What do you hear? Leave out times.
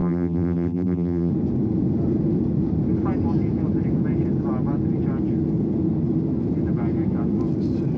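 Steady, loud cabin noise inside a Ryanair Boeing 737 climbing after take-off: jet engines and rushing air make a constant roar with a steady hum, and passengers talk faintly underneath.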